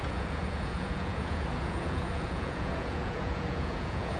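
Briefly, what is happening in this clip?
Steady low rumble with a faint constant hum of a subway station.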